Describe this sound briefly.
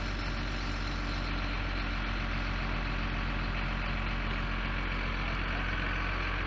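Ford 6.6-litre inline-six diesel engine of a 1989 Ford F800 bucket truck running steadily.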